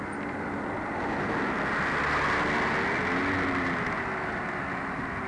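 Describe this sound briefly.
Motorbike engine running under way with wind rushing over the microphone. The engine pitch rises and falls a couple of times as the throttle changes.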